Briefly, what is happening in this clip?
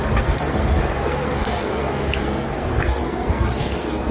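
Footsteps at a steady walking pace on a gravel-and-dirt track.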